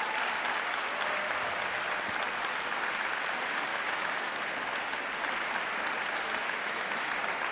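Audience clapping steadily.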